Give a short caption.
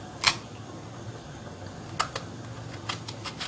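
Kitchen knife cutting slits into small whole brinjals (eggplants) held in the hand: a series of short crisp clicks.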